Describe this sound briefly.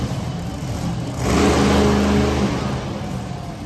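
Monster truck engine revving over and over, rising and falling in pitch.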